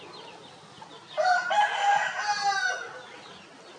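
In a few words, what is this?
rooster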